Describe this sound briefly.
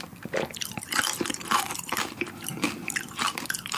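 Close-miked crunching and chewing of strawberry tanghulu: the hard, glassy sugar shell cracks between the teeth in many sharp crackles, one after another.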